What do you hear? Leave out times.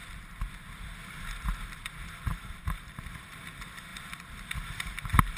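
Skis hissing and swishing through deep powder snow, with a low rumble.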